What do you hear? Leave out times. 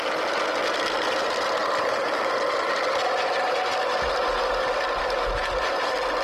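Two 775 DC motors driving a 3D-printed twin-screw pump through plastic spur gears, running unloaded with no hoses fitted.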